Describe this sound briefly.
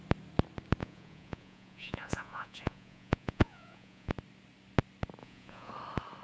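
Soft whispering with irregular sharp clicks, over a faint steady low hum.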